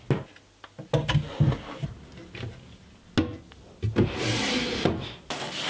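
Hands handling a wooden workshop cabinet: a string of sharp knocks and taps on the wood, then a rubbing, sliding noise near the end.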